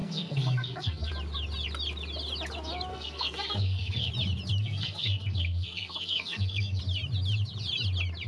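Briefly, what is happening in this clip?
A flock of young chickens peeping and chirping continuously while feeding, a dense chorus of short high calls. A low rumble comes and goes underneath.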